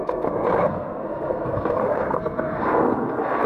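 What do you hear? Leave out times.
Skateboard wheels rolling fast over a concrete sidewalk: a steady rumble with frequent sharp clacks as the wheels cross the joints between the slabs.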